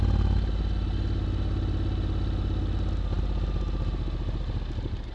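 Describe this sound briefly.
Honda X-ADV 750's parallel-twin engine through an SC-Project titanium slip-on exhaust, riding at low town speed.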